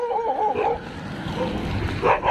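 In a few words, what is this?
dog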